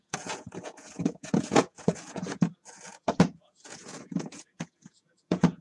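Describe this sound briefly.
A cardboard case of trading-card boxes being opened and handled: irregular scratching, scraping and tearing of cardboard and tape, with a few dull knocks.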